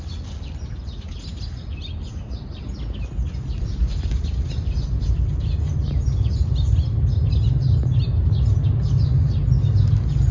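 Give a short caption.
Outdoor ambience.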